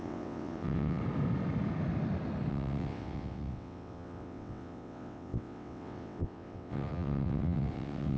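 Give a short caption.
A motor vehicle's engine running at low speed with wind rushing over the microphone.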